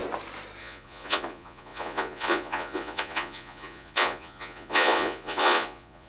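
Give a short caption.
Sheet-metal computer case being handled and shifted on a workbench: irregular clanks and rattles of thin metal.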